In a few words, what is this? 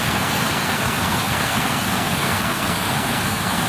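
waterfall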